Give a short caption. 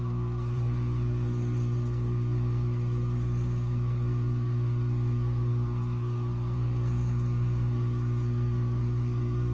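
Aquarium sump pump humming steadily.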